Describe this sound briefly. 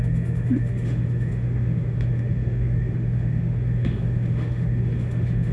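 Felt-tip marker writing: faint, short scratchy strokes, over a steady low hum.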